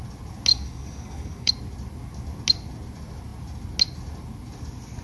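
Pro key on a TeeJet 845 sprayer rate controller console pressed four times, about once a second, each press a short sharp click, against a low room hum.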